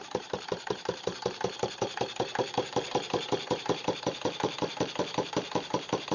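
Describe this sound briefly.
Antique Stover/Duro AC 1/2 HP single-cylinder air-cooled engine running steadily, firing in an even, regular beat.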